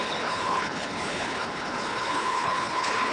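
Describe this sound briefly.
Outdoor background ambience: a steady hiss with faint, rapidly pulsing insect chirping.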